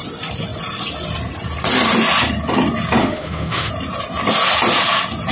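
Whole fish dropped one at a time into a pot of boiling broth: two splashes about two and a half seconds apart, over the steady bubbling of the boil.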